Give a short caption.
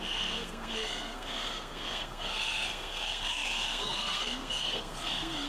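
Andean cock-of-the-rock males calling at their display lek.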